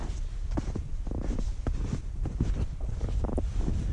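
Footsteps in snow, about two steps a second, with wind buffeting the microphone.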